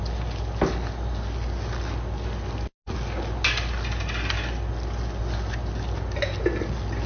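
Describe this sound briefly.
Raw minced chicken kebab mixture being squeezed and kneaded by a gloved hand in a glass bowl.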